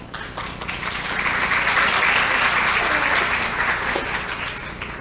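Audience applauding, building up in the first second or two and fading away near the end.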